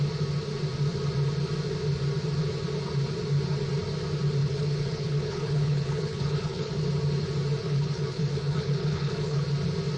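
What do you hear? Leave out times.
Steady low rumble and hum of a fish-farming tank's water circulation, with no change or separate events.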